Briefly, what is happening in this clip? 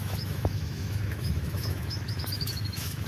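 Small birds chirping: repeated short high calls with a few quick descending trills, over a steady low rumble.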